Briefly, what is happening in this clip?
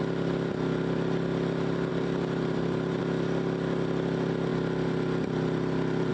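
Lawn tractor's 12.5 hp Briggs & Stratton I/C engine running steadily.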